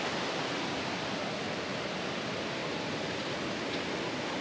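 Small stream rushing steadily, a dense even wash of water noise, running strong after recent rain.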